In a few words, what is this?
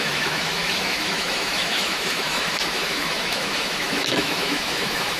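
knife chopping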